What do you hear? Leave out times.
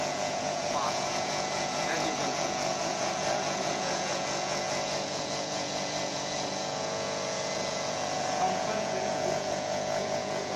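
Vibratory bowl feeders running under their vibrator controllers: a steady, unchanging mechanical buzz with a constant hum in it, amid factory noise.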